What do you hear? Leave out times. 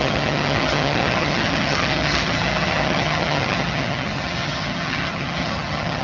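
A freight train rolling past close by: steel wheels on the rails making a loud, steady rumble with a run of clicks.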